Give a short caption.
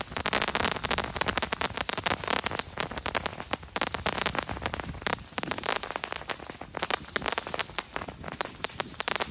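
Store-bought ground firework crackling.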